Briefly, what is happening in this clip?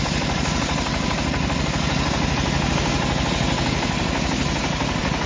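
Homemade bandsaw sawmill running steadily while its blade cuts lengthwise through a log.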